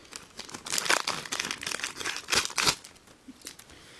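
Foil trading-card booster pack wrapper crinkling and tearing as it is opened by hand, in irregular rustles that are loudest about a second in and just before three seconds.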